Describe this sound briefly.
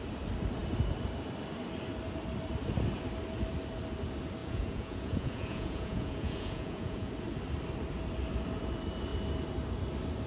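Jet aircraft engines running steadily: a low rumble with a steady mid-pitched whine over it.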